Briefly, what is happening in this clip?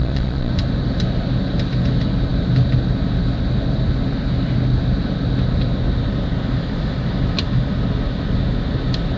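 Steady low hum inside the cabin of a 2020 Mazda CX-30 sitting at idle, with a few faint, light clicks scattered through it.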